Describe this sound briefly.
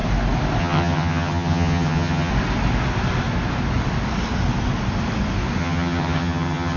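Steady road traffic noise from cars and motor scooters passing through a city intersection: a continuous low rumble with no single vehicle standing out.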